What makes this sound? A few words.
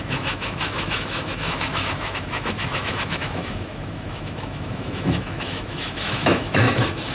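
paintbrush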